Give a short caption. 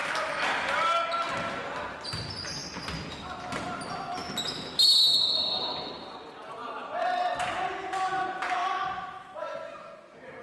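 Basketball game sounds in a gymnasium: a ball bouncing on the hardwood court, with players and spectators calling out and talking indistinctly.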